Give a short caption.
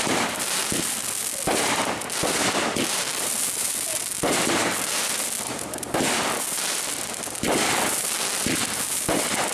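Aerial firework shells bursting in quick succession.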